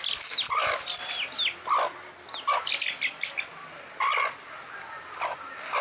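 Aseel hen clucking in short separate calls, about one a second, with thin high peeps from a chick between them.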